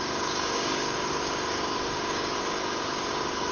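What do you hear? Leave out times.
Steady industrial machinery noise from a factory: a constant drone made of several steady tones with a high whine above it. A few faint clicks sound over it.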